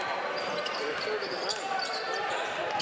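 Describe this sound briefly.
Basketball being dribbled on a hardwood court, with a crowd murmuring and voices in the gym.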